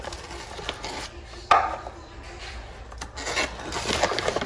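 Coconut flour being scooped and tipped into a plastic mixing bowl with a measuring cup: one sharp knock a little under two seconds in, then soft irregular scraping and rustling.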